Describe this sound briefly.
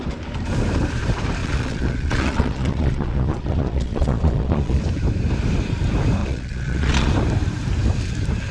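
Mountain bike rolling along a dirt singletrack: steady wind buffeting the microphone over a low rumble of tyres and frame, with scattered knocks and rattles as the bike goes over bumps.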